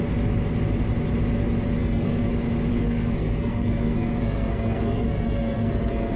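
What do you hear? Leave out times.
Tractor engine running steadily under load, heard from inside the cab, a constant drone with a higher whine that fades in and out.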